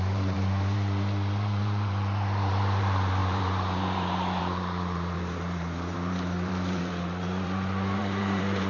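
EGO 56V Select Cut cordless lawn mower, its electric motor and multi-blade deck running at a steady whir while cutting grass as it is pushed.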